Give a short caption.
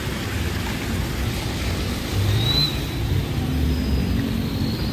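Street traffic: cars driving past on the road, a steady rush of road noise with a low rumble.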